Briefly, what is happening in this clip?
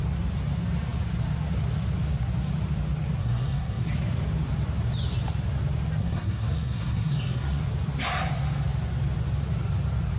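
Outdoor ambience: a steady high insect drone over a steady low rumble, with several short high chirps that fall in pitch.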